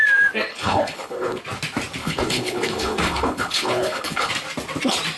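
Excited pet dog whining: one high whine near the start, then panting and scuffling about on a hard floor.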